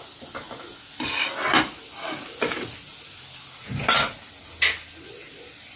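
A spatula scraping and knocking against a kadai and a ceramic plate as fried fritters are lifted out of the oil, a few separate clinks with the loudest about four seconds in.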